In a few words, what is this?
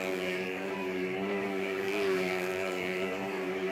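motorcycle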